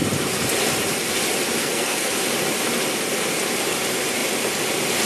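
Heavy rain pouring down steadily, an even hiss that cuts off suddenly near the end.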